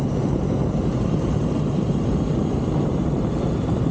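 Motorcycle running at a steady cruising speed, with a low engine hum mixed into wind and road noise. It is picked up by a camera held on a stick out in front of the moving bike.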